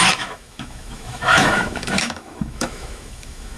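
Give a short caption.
Handling noise.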